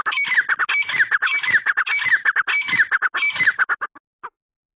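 Grey francolin giving its loud repeated call: a fast run of falling notes in phrases a little under twice a second, stopping about four seconds in, with one short note after.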